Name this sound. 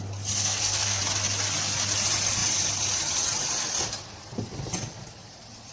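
carton sealer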